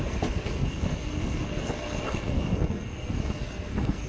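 Moving local train's wheels and track heard close from the outside of the coach: a loud, steady rumble with wind buffeting the microphone, irregular sharp clicks from the rails, and a faint steady high whine.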